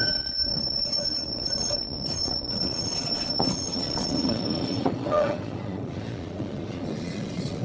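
Vintage electric tram's steel wheels squealing on the rails, a steady high squeal that stops a little past halfway. A short louder sound comes about five seconds in, then the lower rumble of the tram rolling on.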